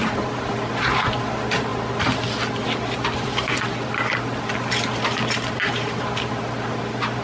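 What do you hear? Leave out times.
Scattered light plastic clicks and taps as the small plastic parts of a dismantled toy car are handled and set down on a table, irregular and sparse.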